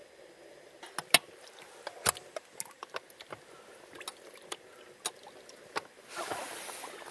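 Hands handling the stopped outboard motor: scattered light clicks and knocks, then a short rush of noise about six seconds in.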